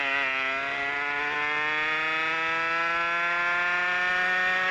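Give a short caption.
Twin McCulloch 5.3 ci two-stroke converted chainsaw engines of a vintage rear-engine racing kart, heard from the driver's seat under race conditions. The engines climb steadily in pitch under full throttle.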